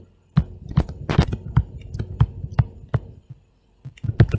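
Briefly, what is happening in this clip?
Stylus tapping and scratching on a tablet screen during handwriting.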